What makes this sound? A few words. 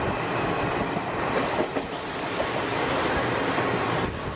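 train horn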